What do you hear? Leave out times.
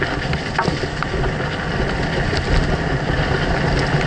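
Mountain bike riding fast over a muddy dirt trail: a steady rush of tyre and wind noise, broken by frequent sharp clicks and knocks as the bike rattles over bumps.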